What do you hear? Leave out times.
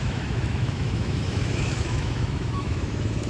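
Steady low rumble of motor vehicle engines and road noise.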